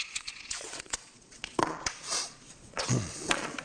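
Handling noise from a small ice cream cup and an ice cream scoop on a wooden countertop: scattered clicks and light knocks as the cup's lid is pulled off and set down and the scoop is picked up, with a few short scraping rustles.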